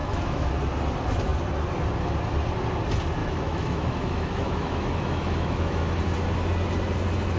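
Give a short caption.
Bristol VR double-decker bus under way, heard from the upper deck: its rear-mounted Leyland 501 six-cylinder diesel runs steadily, mixed with body rattles.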